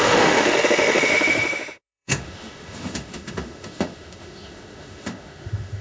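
Electric hand mixer running steadily while beating egg whites, cutting off abruptly about two seconds in. After a brief silence there is a sharp clack, then scattered light knocks and clatter as an oven door is opened and the baking inside is handled.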